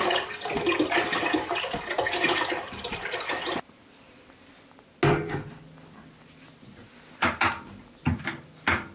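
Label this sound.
pouring water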